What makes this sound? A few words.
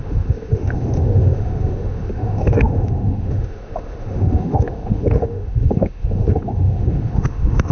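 underwater water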